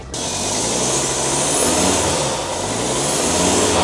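VW Touareg 2.5-litre straight-five TDI diesel running with its DPF removed, the exhaust exiting straight from the turbo, so it sounds loud and raw. It cuts in suddenly just after the start and is revved twice, a high turbo whistle rising with each rev.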